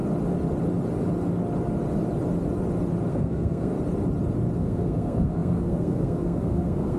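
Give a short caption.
Twin Yamaha 250 outboard motors on a Kingfisher 3025 GFX boat running at a steady speed: an even engine drone under a constant rush of wind and water.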